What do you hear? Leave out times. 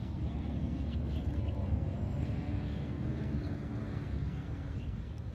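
Road traffic with birds chirping: a steady low traffic rumble.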